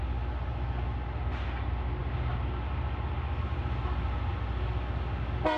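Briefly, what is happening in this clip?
A train's multi-tone air horn sounds the grade-crossing signal: two long blasts, a short one.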